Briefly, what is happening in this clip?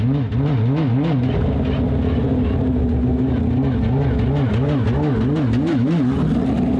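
Porsche 911 (997) GT3 rally car's flat-six engine running at a loud, lumpy idle.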